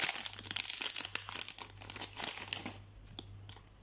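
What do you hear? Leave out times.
Foil booster pack wrapper crinkling and tearing as a pack of trading cards is opened, in three long bouts with quieter gaps.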